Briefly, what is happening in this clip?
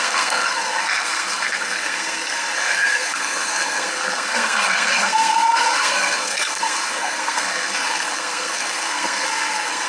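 A paintbrush stroking a liquid finish onto a steel anvil.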